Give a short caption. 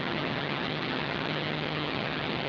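Steady, unbroken rush of fast-flowing water pouring over a dam and down the river gorge.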